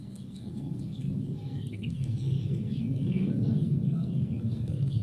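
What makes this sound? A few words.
duckling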